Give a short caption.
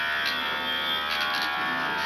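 Small handheld vibrating massager with light-up roller balls, its motor buzzing steadily as it is worked over a cat's fur, with two brief clicks along the way.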